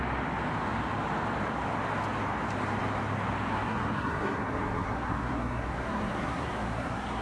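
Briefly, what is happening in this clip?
Steady road traffic: cars passing on the road beside the path, tyre and engine noise.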